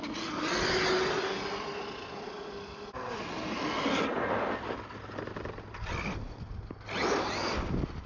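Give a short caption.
Brushless electric motor and drivetrain of a 1/5-scale Arrma Outcast EXB RC truck whining up and down in pitch as it speeds up and slows in repeated runs. Its tyres throw up snow in swelling bursts of rushing noise.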